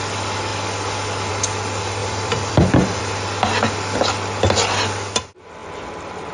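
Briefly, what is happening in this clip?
A spatula stirring tomato paste into frying onion masala in a pan, with sharp clicks and knocks against the pan over a steady sizzle.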